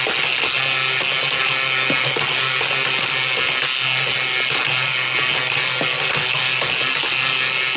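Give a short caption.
The small battery-powered motor and gear mechanism of a paper-craft Wani Wani Panic crocodile whack-a-mole toy, running with a steady whir and a stream of clicks and rattles as the crocodiles pop in and out, mixed with taps of a small toy hammer.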